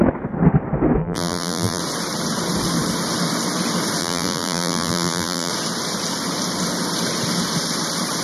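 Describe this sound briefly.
Thunderstorm.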